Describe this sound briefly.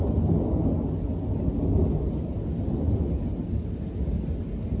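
Thunder rolling.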